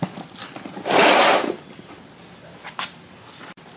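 Steel tape measure being pulled out of its case: one short rasp of the blade sliding out about a second in, with a few small clicks of handling around it.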